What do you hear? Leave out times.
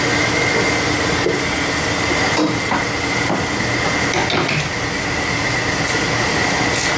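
Inside a 1953 ex-Oslo SM83 tram (A51 no. 210).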